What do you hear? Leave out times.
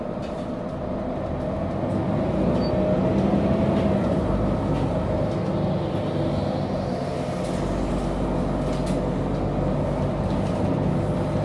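Mercedes-Benz O530G Citaro articulated city bus heard from inside on the move: the engine runs steadily with a rumble of rolling noise.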